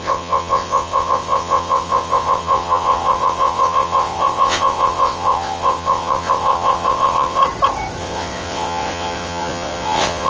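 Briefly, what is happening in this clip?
Southern yellow-billed hornbill calling.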